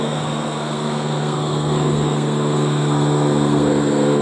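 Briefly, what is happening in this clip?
A motor engine droning steadily.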